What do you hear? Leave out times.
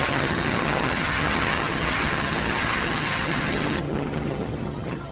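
Wind buffeting the microphone over waves breaking on a pebble beach.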